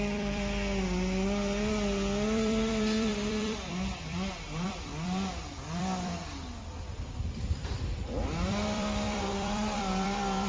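Chainsaw engine running at high revs while cutting a tree. About three and a half seconds in it is throttled on and off several times, then drops away for a couple of seconds with a single thump. It runs high again, with a short break near the end.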